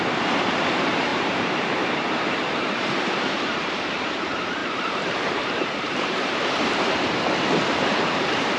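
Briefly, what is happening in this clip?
Ocean surf breaking and washing up the beach in a steady rush.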